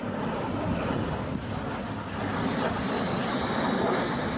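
Jet engines of a formation of Aero L-39 Albatros jet trainers flying past: a steady rushing roar, with a faint high whine coming in about halfway through.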